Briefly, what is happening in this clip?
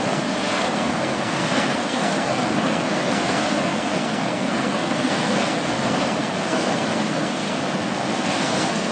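Steady rushing hiss of a volcanic hot-spring source, boiling water and steam gushing out of the vent.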